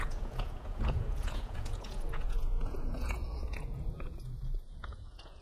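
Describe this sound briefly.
Close-up eating sounds of two people eating curry and rice by hand: wet chewing and biting into pieces of meat, with many small clicks and smacks of the mouth.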